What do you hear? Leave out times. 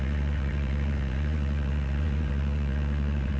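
Heavy diesel truck engine idling steadily.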